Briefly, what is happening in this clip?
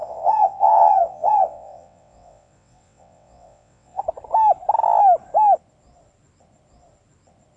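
Female spotted dove calling.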